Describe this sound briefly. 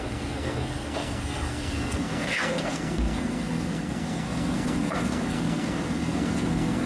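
Kitchen work.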